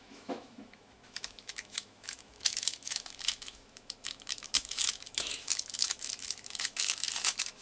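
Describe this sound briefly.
The wrapper of a Panini Chronicles soccer trading-card pack being torn open and crinkled by hand.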